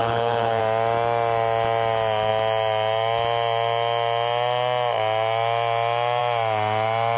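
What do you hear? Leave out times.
Stihl 070 two-stroke chainsaw running at full throttle as it cuts into the base of a standing tree trunk, its pitch dipping briefly several times under load.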